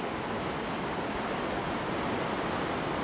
界橋, Chenggong Township - on the rocky shore
sound of the waves, At the seaside, Standing on the rocky shore
Zoom H2n MS+XY
Taitung County, Taiwan